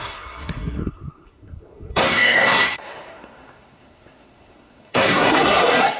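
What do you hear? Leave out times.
Imbel FAL rifle in 7.62 NATO fired standing.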